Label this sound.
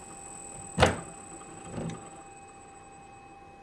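sharpening machine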